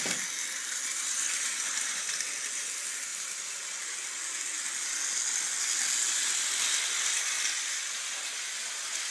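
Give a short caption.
Battery-powered Plarail toy train running on plastic track: a steady, high rattling whir from its small motor and gears that slowly swells and fades.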